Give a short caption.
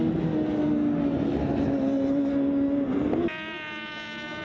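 Racing sportbike engines held at high revs, their pitch rising and falling as the bikes pass.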